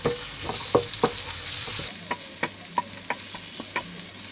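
Squid and garlic sizzling in hot oil in a non-stick frying pan while being stir-fried with a wooden spatula, which knocks and scrapes against the pan many times. The sizzle grows louder about two seconds in.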